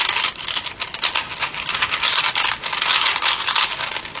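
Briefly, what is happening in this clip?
Plastic 4x4x4 puzzle cube being turned fast by hand: rapid clicking and clacking of the layers, in flurries broken by short pauses.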